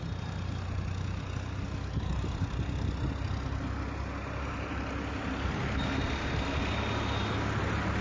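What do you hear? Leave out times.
Motor traffic on a nearby road: a vehicle engine running steadily.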